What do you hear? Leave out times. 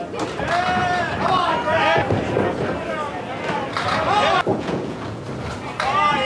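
Indistinct voices talking in a bowling alley, with a few scattered knocks and thuds.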